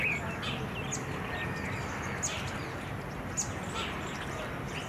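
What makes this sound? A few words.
bird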